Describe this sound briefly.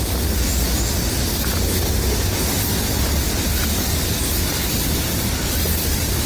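Steady hiss over a low rumble, the wind and handling noise of a handheld microphone carried along a forest trail.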